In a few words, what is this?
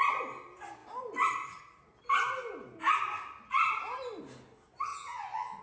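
dog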